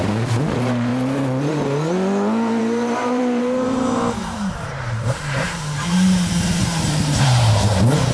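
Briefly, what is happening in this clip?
Ford Escort Mk II rally car's engine revving hard.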